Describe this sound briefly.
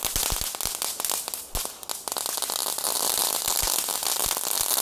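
Ground fireworks burning: fountains and crackling 'dino egg' fireworks.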